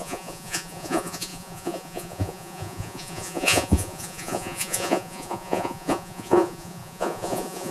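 A greyhound biting, pawing and knocking a cling-film tube with biscuits inside: scattered taps, knocks and crinkles, the loudest about three and a half and six and a half seconds in.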